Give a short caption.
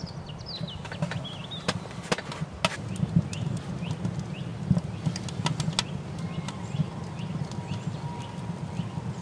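Fire catching in a small steel tent wood stove, birch bark and split firewood crackling with irregular snaps and pops.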